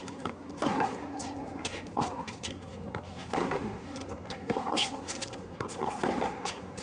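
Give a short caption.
Tennis rally on a hard court.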